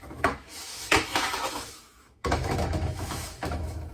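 A stainless measuring cup knocking against a metal tray of toasted sesame seeds, twice, then scraping and scooping through the seeds in two stretches of grainy rustling, the second starting abruptly and fading out.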